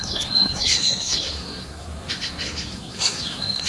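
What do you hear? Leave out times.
Small birds chirping over and over.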